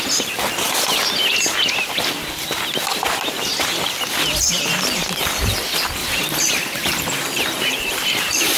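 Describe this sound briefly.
Small birds chirping repeatedly in scrubland, with footsteps and scattered clicks and rustles from people walking a dirt path through low bush.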